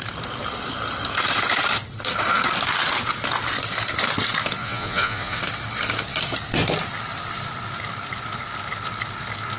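Battery-powered toy train's small electric motor whirring steadily as it drives along blue plastic track. There is handling clatter in the first few seconds and a few sharp clicks of the plastic wheels and track joints.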